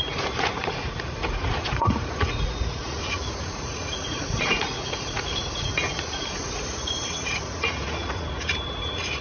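Light clinks and taps of a small hand tool against a glazed ceramic flower pot as Portland cement is worked onto it, with one sharp clink about two seconds in and a short scrape near the end.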